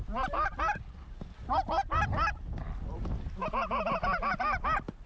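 Geese honking and clucking in quick runs: two short bursts, then a longer, faster run of clucks near the end, with wind rumbling on the microphone.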